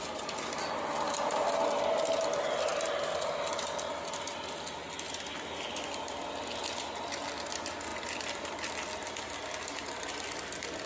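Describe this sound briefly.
Lionel O gauge model trains running on three-rail track.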